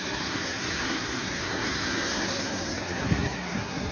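Heavy rain falling in a steady hiss, swelling for a couple of seconds near the middle.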